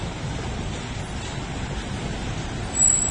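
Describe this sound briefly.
Shuttle van driving up and stopping, over steady traffic noise.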